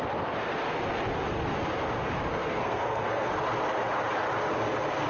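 Lockheed C-130J Hercules's four turboprop engines running loud and steady as it taxis, a constant low propeller hum under a dense drone.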